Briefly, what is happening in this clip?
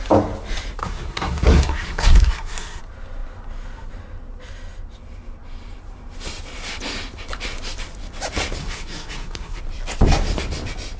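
A door slams shut.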